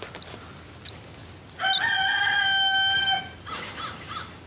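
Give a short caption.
Chicks peeping in rapid, high, short chirps.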